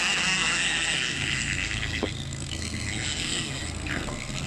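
Small outboard motor running steadily at trolling speed, a low hum under a steady hiss.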